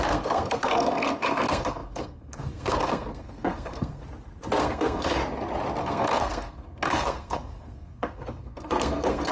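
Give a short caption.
Plastic balls rolling and rattling down the plastic spiral chutes of a marble-run tower, clicking as they drop from one spiral to the next.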